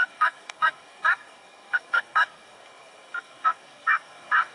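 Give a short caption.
Turkey call worked by a hunter, giving hen yelps: a few scattered yelps.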